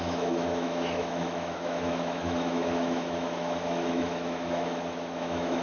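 Steady mechanical drone, a low hum with several steady tones and a pulsing rumble underneath, with a few light clicks over it.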